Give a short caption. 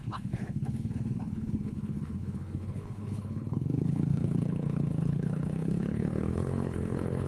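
Small motorcycle engines running on a rough dirt trail, their pitch rising and falling over and over as the riders open and close the throttle.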